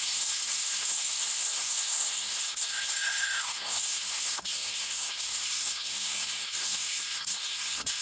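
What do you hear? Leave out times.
A steady high hiss.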